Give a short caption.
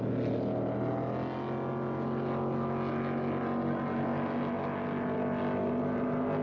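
Unblown flatbottom racing boats' inboard engines running hard, two boats racing close together.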